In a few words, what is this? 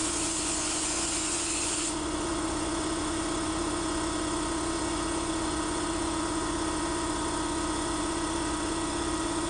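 sandblaster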